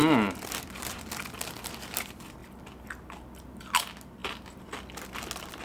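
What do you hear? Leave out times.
Crisp fried yuca chips being bitten and chewed, a run of short crunches throughout.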